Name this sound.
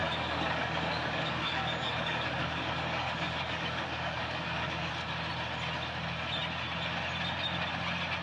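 bulldozer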